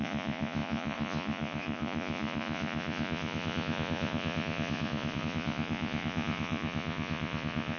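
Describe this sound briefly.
MTD riding lawn tractor engine running at high throttle.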